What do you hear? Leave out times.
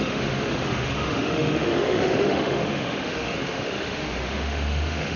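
Steady city-street background noise.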